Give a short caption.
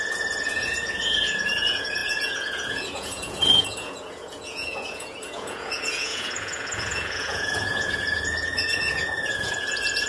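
European goldfinches in a cage chirping and twittering.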